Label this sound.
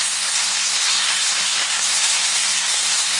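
frying pan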